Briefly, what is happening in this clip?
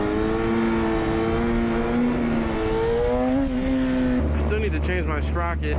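Sport bike engine held on the throttle in long pulls.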